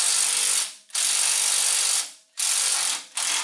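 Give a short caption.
Cordless impact driver, on a 15 mm socket and long 3/8 extension, hammering loose a sway bar bushing bracket bolt.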